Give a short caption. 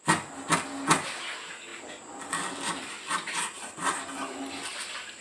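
Hand chisel paring wood out of a notch in a timber block: scraping and crackling as the fibres split and shavings curl off.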